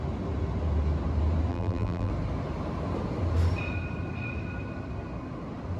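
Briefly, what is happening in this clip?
Alstom Citadis light-rail tram arriving at an underground platform.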